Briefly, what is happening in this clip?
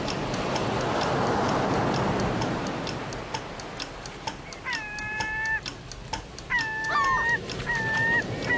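Layered natural soundscape: a steady rushing like wind or surf that swells and fades.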